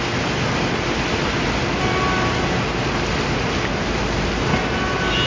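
Steady rain over a city: an even rushing hiss with a low rumble beneath it. Near the end, faint steady tones rise out of the noise.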